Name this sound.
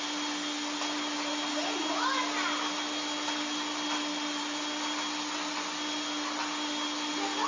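blender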